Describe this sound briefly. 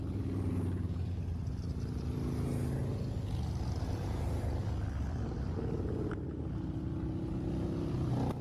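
A procession of cruiser and touring motorcycles riding past one after another, their engines rumbling steadily.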